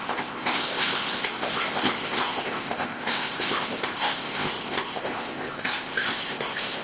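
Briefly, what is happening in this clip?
Freight train of open-top wagons rolling past, steel wheels clattering on the track in a continuous rumble.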